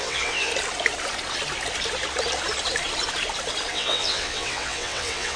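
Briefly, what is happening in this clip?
Water trickling steadily.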